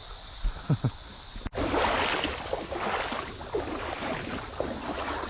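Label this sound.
water splashing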